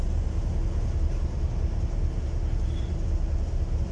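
Steady low rumble of a trailing suction hopper dredger at work, loading sand slurry into its hopper, with a faint steady hum over it.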